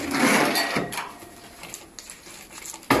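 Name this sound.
shovel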